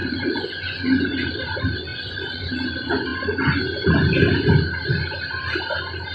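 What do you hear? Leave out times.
XCMG XE210i tracked excavator running as it swings its boom, a steady high whine over the engine noise, with irregular knocks and clatter.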